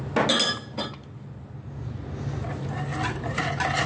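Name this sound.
whisk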